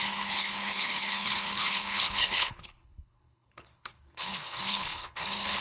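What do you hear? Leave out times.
Small electric screwdriver turning screws in a plastic toy's housing.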